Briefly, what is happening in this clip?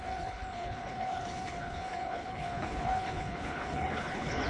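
Meitetsu electric train approaching.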